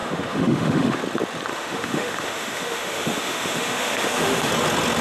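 An engine idling steadily, with a few short clicks and knocks over it.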